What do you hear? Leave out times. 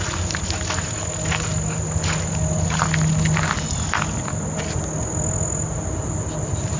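A steady high-pitched insect chorus trills throughout.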